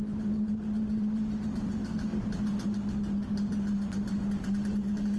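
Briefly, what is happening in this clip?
Lamborghini engine cruising at low speed in city traffic, a steady drone that rises slowly in pitch.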